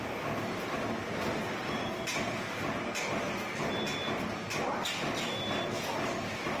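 Steady machine noise of a metal workshop, with the press brake running, and sharp metallic clanks and rattles of sheet metal being handled, clustered in the middle. A few short high beeps sound in between.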